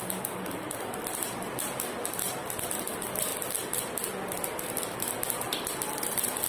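Mustard seeds popping in hot coconut oil for a tempering, a rapid run of sharp clicks over a sizzle, growing denser and louder toward the end.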